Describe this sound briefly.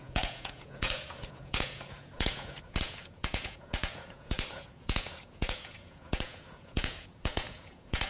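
Hand ratchet wrench clicking while loosening the cam cap bolts on a cylinder head.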